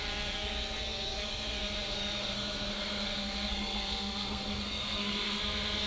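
3DR Iris+ quadcopter's electric motors and propellers humming steadily in hover, a set of held tones over a hiss.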